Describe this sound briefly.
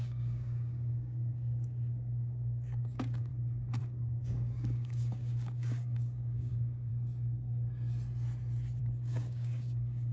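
A steady low hum, with scattered soft scrapes and light clicks from a leather-bound Bible being handled and turned in the hands.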